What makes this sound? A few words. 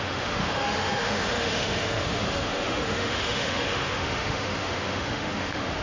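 engine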